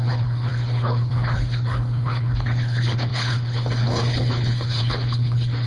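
Two golden retrievers tussling over a tennis ball on a carpet: soft breathing and snuffling from the dogs, with scattered faint rustles of fur and paws, and a louder burst near the end.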